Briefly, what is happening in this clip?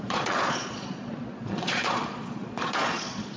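Squash rally.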